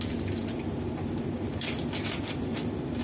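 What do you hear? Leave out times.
Scattered light clicks and rustles of a small plastic packet of screws being handled and opened, over a steady low room hum.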